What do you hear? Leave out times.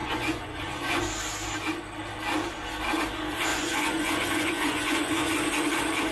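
1940s Delta bandsaw running on a three-phase induction motor driven by a variable frequency drive: a steady hum with a rough rubbing, scraping noise from the moving wheels and blade.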